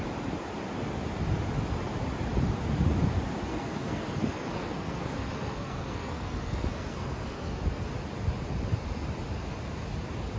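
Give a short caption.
Steady rushing outdoor noise, with gusts of wind buffeting the microphone and making low rumbles that swell and fade.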